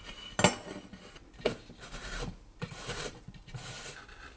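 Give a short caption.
Metal parts of a restored 1938 Tito Landi gasoline cooking stove being handled and fitted together: scattered clinks and knocks, with a few much louder ones.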